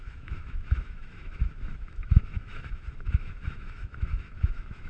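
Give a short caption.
Mountain bike riding down a dirt forest trail: tyres rolling over dirt and leaves, the bike rattling on the bumps over a steady high buzz.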